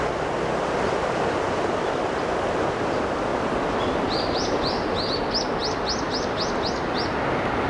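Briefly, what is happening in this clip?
Small birds chirping.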